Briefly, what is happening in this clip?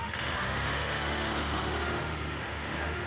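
A car driving past at close range.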